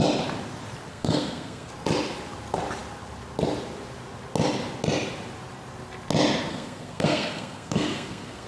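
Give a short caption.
Fireworks Fiesta 200 g consumer fireworks cake firing shot after shot.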